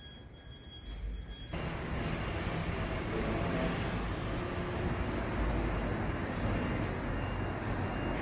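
Steady road traffic noise that comes in abruptly about one and a half seconds in and then holds.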